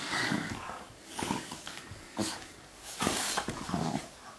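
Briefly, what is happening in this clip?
A golden retriever and a black Labrador puppy play-fighting: repeated rough play growls, with a couple of short falling whines and scuffling knocks.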